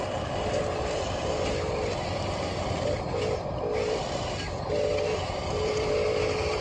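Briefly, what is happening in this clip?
Small electric drive motors and plastic gearboxes of a radio-controlled toy wheel loader whining in short on-off spurts as it is driven, over a steady mechanical hiss.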